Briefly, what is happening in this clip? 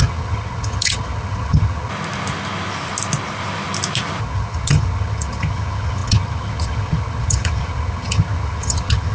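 Plastic building bricks clicking as they are pressed together and handled.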